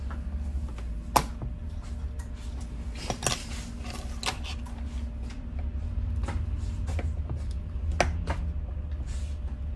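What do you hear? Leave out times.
Small hand tools clicking and tapping on a smartphone being taken apart for repair: scattered sharp clicks, a few of them louder, over a steady low hum.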